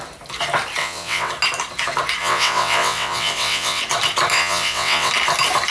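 Metal spoon clinking and scraping rapidly against a ceramic bowl, stirring a thin, watery batter of cornflour and flour.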